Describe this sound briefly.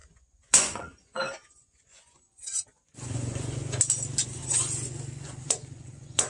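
Hammer blows on a sword blade resting on a steel post anvil: irregular, sharp metallic clinks, some in quick clusters, with pauses between.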